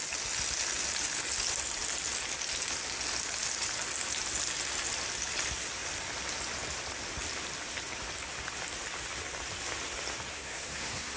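Battered squash pieces deep frying in a cast iron skillet of hot oil, with a steady sizzle that eases slightly over time and cuts off suddenly near the end.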